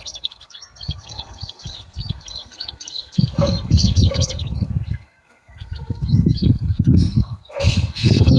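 Bulbul nestlings begging while a parent feeds them at the nest: a fast run of short, high, repeated chirps through the first half, then several bursts of low rustling and fluttering, the loudest near the end.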